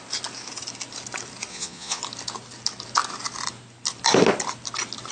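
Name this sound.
animals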